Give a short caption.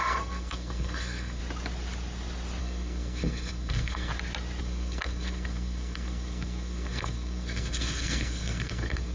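Small plastic model-kit parts of a Master Grade Gundam being pressed together, handled and set down on a cutting mat: scattered sharp clicks with a few short scraping rustles.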